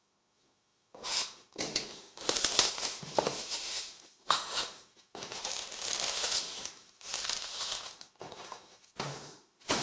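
Plastic shrink wrap torn off a trading-card hobby box, then the box's foil card packs crinkling as they are pulled out and handled. The crinkling starts about a second in and comes in repeated bursts.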